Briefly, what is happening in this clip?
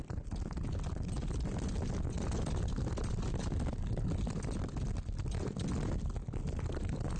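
Wind rushing over the microphone and the rattle of a mountain bike descending fast over a rocky dirt trail, a loud steady rush.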